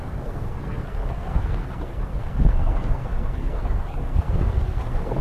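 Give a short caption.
Wind rushing over the microphone, with water lapping against a kayak's hull; a low, uneven rush with no distinct events.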